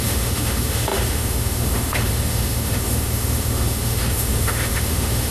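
Steady low background hum, with a short rustle at the start and a few light clicks as speaker parts are handled and set together.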